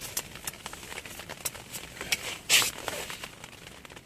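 Light rain ticking on the fabric of an ice-fishing tent, with a short rustle of a jacket sleeve about three seconds in.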